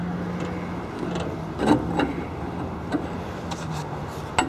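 Hands and parts being worked on a riding mower's small engine: light scraping and a few sharp knocks, about two seconds in and twice near the end, over a faint steady hum.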